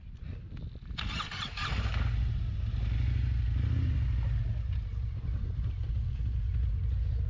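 Harley-Davidson Road King Special's V-twin engine starting about one and a half seconds in, then running steadily as the bike moves off.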